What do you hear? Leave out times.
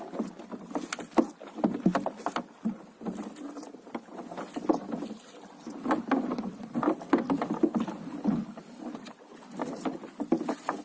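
Water sloshing and slapping against a small boat's hull, with irregular knocks and rustling as a floating gillnet and its floats are fed out over the gunwale by hand.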